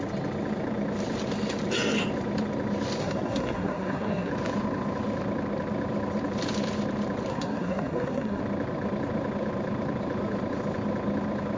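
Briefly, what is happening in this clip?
Mercedes-Benz Citaro city bus engine idling at a stop, with a few short clicks.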